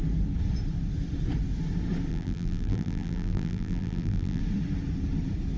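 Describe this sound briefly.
Heritage railway passenger carriage running along the track, heard from its window: a steady rumble of wheels on rails with scattered clicks as the wheels pass over rail joints.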